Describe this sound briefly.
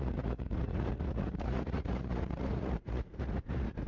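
Heavy wind buffeting on the microphone of a camera riding on a 109 cc scooter at speed, over the scooter's engine running flat out in a drag race.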